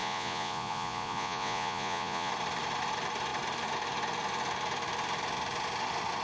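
Massey Ferguson 240 tractor's three-cylinder diesel engine running steadily under load, towing a tipping trolley whose raised bed is dumping soil as it moves.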